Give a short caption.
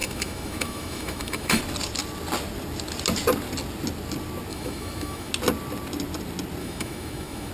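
Scattered metal clicks and clinks of a hand tool and parts being worked inside an aluminium automatic transmission case, as the output shaft and its retaining clip are fitted.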